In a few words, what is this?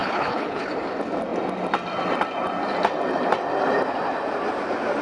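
steam train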